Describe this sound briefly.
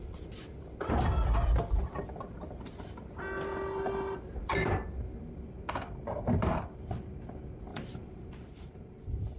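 Spice containers being handled and set down: a series of sharp clicks and knocks.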